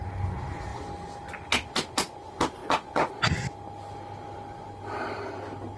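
Six sharp slaps in quick succession, about three a second, over a faint steady hum.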